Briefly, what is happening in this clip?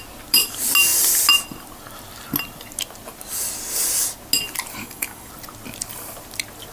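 Sharp clinks against a glass serving bowl as food is picked out of it.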